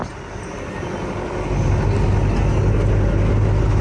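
Low engine and road rumble of the livestock truck, swelling about one and a half seconds in and then holding steady.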